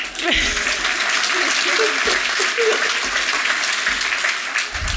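Audience applauding, with scattered voices and a brief falling shout about half a second in.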